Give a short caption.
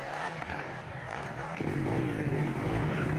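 Off-road racing engines, motocross bikes and racing quads, revving and passing, rising and falling in pitch.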